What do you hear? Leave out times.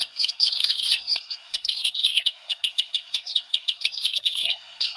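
Ciblek alang-alang, a prinia, singing loudly: fast, continuous series of sharp repeated chirping notes, broken only by brief pauses.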